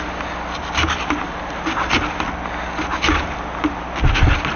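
Kitchen knife chopping kimchi on a cutting board: a few irregular blade strikes and knocks against the board.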